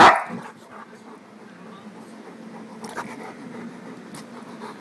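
A large dog barks once, loud and short, about a quarter of a second in, then makes quieter low sounds close to the microphone.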